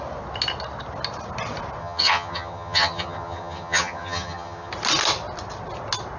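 Several sharp metallic clicks and knocks about a second apart, from handling a Ruger American Go Wild bolt-action rifle at the bench. The loudest is a quick double click about five seconds in.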